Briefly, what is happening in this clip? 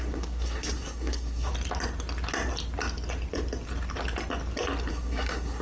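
Close-miked chewing and biting of a skewer of chewy rice cakes and tteokgalbi (grilled minced-meat patty), with many small wet mouth clicks throughout, over a steady low hum.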